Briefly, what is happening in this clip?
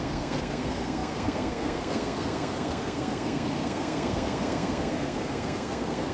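Steady rush of flowing water, an even, unbroken noise.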